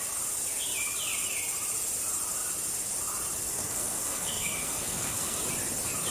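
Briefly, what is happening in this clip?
Tropical night jungle ambience: a steady high-pitched insect drone with scattered bird chirps and short calls.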